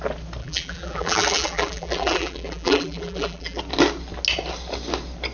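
Close-up crunching and chewing of thin toasted rye bread topped with saucy canned pasta, in a run of short crackly crunches. The biggest crunch comes about a second in, and there is a sharp crack near the end.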